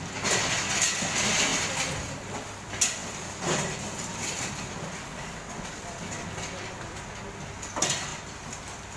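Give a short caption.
Assembly-line workroom ambience: a steady low hum with scattered clicks and taps from small parts being handled at the benches, and background voices.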